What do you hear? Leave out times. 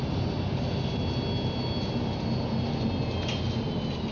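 Inside a Volvo 7700 city bus under way: a steady low drone of engine and road noise, with a faint high whine that rises and falls in pitch.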